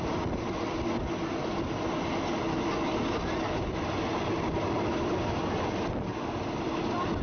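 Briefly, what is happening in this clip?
Passenger train running along the track, heard from inside the carriage at an open window: a steady rumble and wheel noise.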